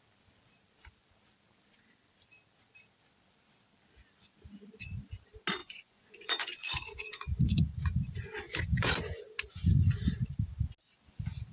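Metal clinks and sharp clicks of a steel puller being unscrewed and lifted off the magneto rotor of a Yamaha Big Bear 350 engine, beginning about halfway through after a near-quiet start, with dull low thumps of the tool being handled in the second half.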